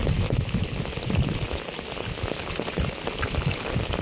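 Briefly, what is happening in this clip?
Rain falling on a wet asphalt path and its puddles, many separate drops pattering over a steady hiss.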